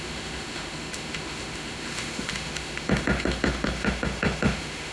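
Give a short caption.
A wooden spoon knocking against a lavender enamel-coated cooking pot during stirring: two single knocks.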